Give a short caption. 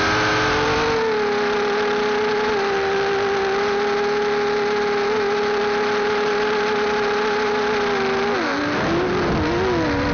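A 250-size mini quadcopter's motors and propellers whining steadily, heard from the onboard camera.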